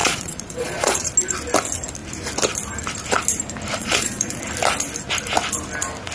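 Fluffy slime being poked and pulled by hand, giving irregular sticky clicks and pops, one or two a second.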